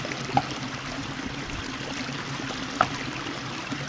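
Shallow stream of muddy water trickling steadily over stones, with a few brief splashes as hands move stones in it to divert the flow.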